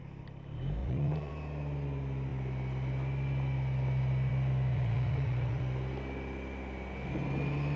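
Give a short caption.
Engine of a modified four-wheel-drive pickup crawling over rocks and logs.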